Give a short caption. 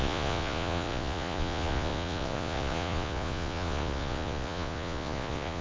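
Steady rushing of lake water, with a few brief splashes.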